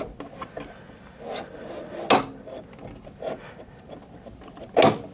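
Two sharp metal clacks, about two and a half seconds apart, with light handling taps and rustles between them, as a ROLL2BASKET pneumatic embroidery frame is seated into an embroidery machine's tubular arms.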